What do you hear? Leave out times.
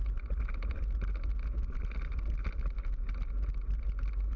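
Ride noise from a camera carried on a mountain bike over a rough dirt trail: a steady, loud low rumble of wind buffeting the microphone and tyres rolling on dirt, with many small rattles from the bumpy ground.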